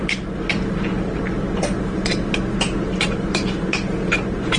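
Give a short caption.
Can and utensils clicking and knocking against a plastic mixing bowl as shredded canned chicken is scraped out into cooked pasta and stirred in with a spoon.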